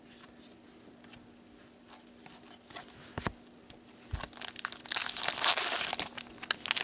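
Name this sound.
card pack wrapper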